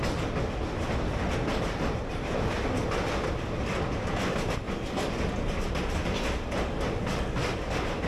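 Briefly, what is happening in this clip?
Passenger train running at speed: a steady, loud rumble with dense, rapid clattering of wheels over the rails.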